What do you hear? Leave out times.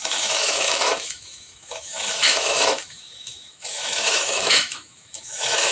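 Craft blade slicing through strips of cardstock on a metal workbench.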